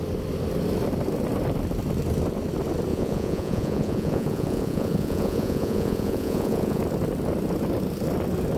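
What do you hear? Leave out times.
Motorcycle engine running steadily under way, over a constant rush of wind and road noise. The engine note shifts up and down slightly a few times.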